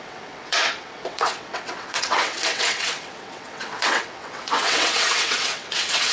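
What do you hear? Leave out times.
Plastic wrapping around a spool of 3D-printer filament being opened and crinkled by hand.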